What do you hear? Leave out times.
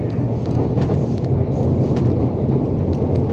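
CPTM commuter train car running along the rails, heard from inside: a steady rumble of wheels and running gear with faint, irregular clicks and ticks over it.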